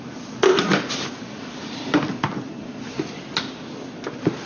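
Seasoning-salt shaker being shaken by hand over raw meat: several sharp, irregular clicks and taps of the plastic shaker.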